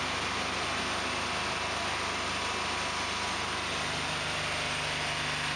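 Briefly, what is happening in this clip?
Diesel engine of a heavy-haul multi-axle transporter running steadily at constant pitch as the loaded trailer moves slowly.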